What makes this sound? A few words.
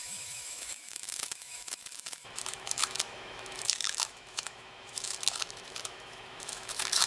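3D printer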